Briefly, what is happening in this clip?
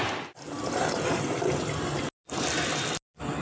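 A serving ladle clinking against a glass bowl as wet vegetable curry is spooned into it: a handful of sharp, ringing clinks amid soft slopping. The sound breaks off abruptly several times.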